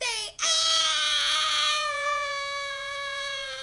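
A woman's voice holding one long, loud note, starting just over half a second in after two short vocal sounds and sinking slightly in pitch as it is held.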